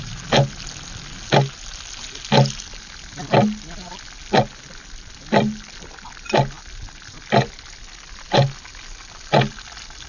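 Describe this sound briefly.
Whole chicken deep-frying in a wok of hot oil, a steady sizzling hiss.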